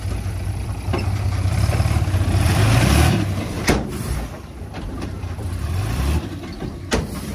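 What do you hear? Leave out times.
Diesel engine of heavy earthmoving equipment, a small bulldozer or dump truck, running steadily under load.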